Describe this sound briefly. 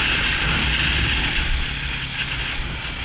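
KTM enduro motorcycle engine revving up and down as the bike is ridden over a dirt track, with a few sharp knocks from the bike going over bumps.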